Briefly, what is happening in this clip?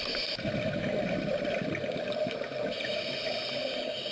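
Scuba diver breathing through a regulator underwater: a hissing inhale.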